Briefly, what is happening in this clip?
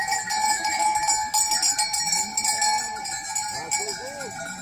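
Bells on a flock of sheep clanking and ringing continuously, with sheep bleating here and there.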